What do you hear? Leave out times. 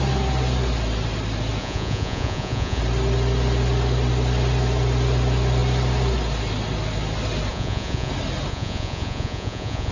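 Jabiru J160 light aircraft's four-cylinder Jabiru 2200 engine running at low power as the plane rolls on the ground, heard from inside the cockpit.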